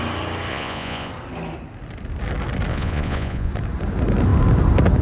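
1968 Ford LTD's 390 V8 running under power at track speed, heard first from trackside as the car goes by. About one and a half seconds in it switches to inside the cabin, where the engine's low rumble and wind noise build to their loudest near the end.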